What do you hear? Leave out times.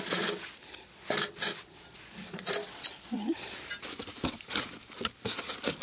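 Irregular knocks and metallic clatter as things are put into the stainless-steel firebox of a Winnerwell camping wood stove and its door is shut.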